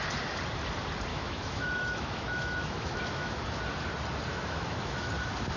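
A vehicle's reversing beeper sounds about seven times, a short high beep roughly every two-thirds of a second, starting about one and a half seconds in, over a steady low outdoor rumble.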